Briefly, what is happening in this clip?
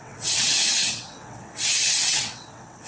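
Seven puffs of breath blown through a plastic drinking straw, each a short hiss, pushing watery gouache paint across paper in straw blow-painting. The first puff is the longest.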